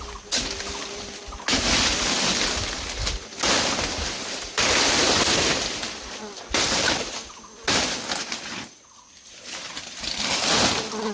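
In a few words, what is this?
knocking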